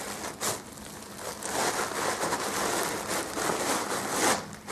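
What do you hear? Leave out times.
Plastic bags and wrappers in a suitcase crinkling and rustling in irregular bursts as they are pushed about.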